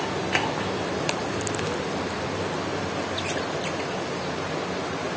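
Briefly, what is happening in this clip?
Lovebirds giving a few short, high chirps, with small clicks as they move about among cassava leaves, over a steady hiss.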